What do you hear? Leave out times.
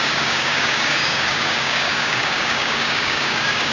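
HO-scale model trains rolling on sectional track.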